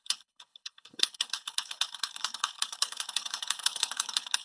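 Rapid, sharp metallic clicking and rattling at the Massey Ferguson 85 tractor's diesel engine as air is bled from its fuel system. A few scattered clicks, then a dense fast run from about a second in.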